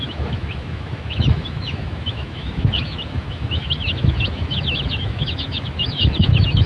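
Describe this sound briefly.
A brood of young chicks peeping continuously, many short, high, falling cheeps overlapping.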